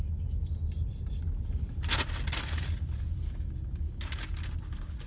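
Paper food wrapper rustling in two short bursts, about two seconds in and again about four seconds in, over the low steady rumble of the car.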